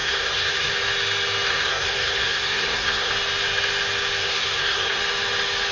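A 54-year-old Brackenbury & Austin metal lathe running with its chuck spinning: a steady mechanical whine of motor and headstock gearing.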